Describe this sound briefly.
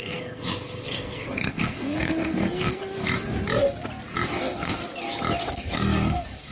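Domestic pigs in pens making short, irregular grunting sounds.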